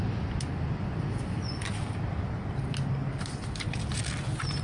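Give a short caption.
Paper seed packets being handled, crinkled and tapped as small seeds are shaken out into a plastic dish.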